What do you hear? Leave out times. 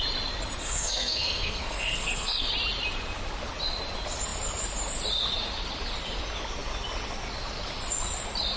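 Canaries and Lady Gouldian finches chirping: many short high calls, scattered and overlapping, over a steady background hiss.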